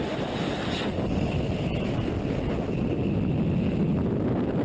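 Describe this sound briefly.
Freefall wind rushing over a skydiver's camera microphone: a loud, steady roar of buffeting air.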